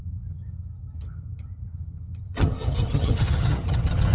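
The cold air-cooled flat-four of a 1973 VW Westfalia bus is started: after a couple of seconds of faint low hum it cranks, catches almost at once, and settles into a steady idle. It is a cold start, and it cranks without a problem.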